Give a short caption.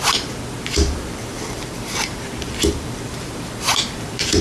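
Board-game cards laid down one at a time onto a stack of cards on a cutting mat.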